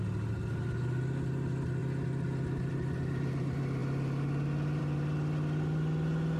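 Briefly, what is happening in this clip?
The twin-turbo 427 Dart-block V8 of a 2,000-horsepower El Camino running under light throttle, heard from inside the cab.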